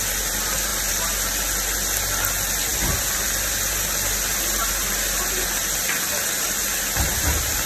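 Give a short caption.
Pork pieces frying in hot oil in a steel wok, a steady sizzle.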